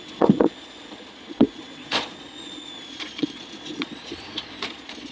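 Clunks and knocks from a roadside wheel change on a rally car, heard from inside the cabin: a pair of heavy knocks about half a second in, another near 1.6 s, then lighter taps. A faint high whine rises and falls near the end.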